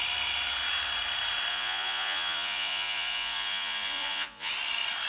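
Hitachi 12V cordless impact driver running at full speed with its hammer mechanism striking. It stops for a moment about four and a half seconds in, then starts again.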